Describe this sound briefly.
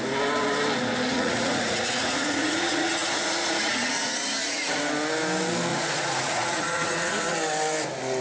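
Several bilcross race cars' engines revving together, their pitches climbing and falling over one another as they race.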